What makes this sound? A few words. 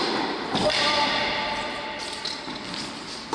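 tennis ball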